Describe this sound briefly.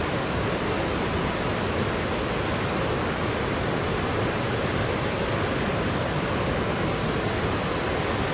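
Rocky mountain stream flowing over boulders and down a small waterfall: a steady, even rush of water.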